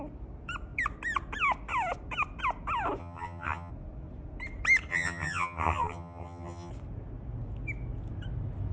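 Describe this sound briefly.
Maltese × Pekingese mix puppy whimpering: clusters of short, high squeaky cries that slide down in pitch, coming in several bouts over the stretch.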